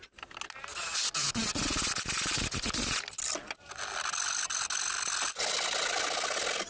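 TOTAL hand saw cutting through a plywood board in quick back-and-forth strokes. It comes in two spells, the first stopping about three seconds in, the second starting about a second later and stopping shortly before the end.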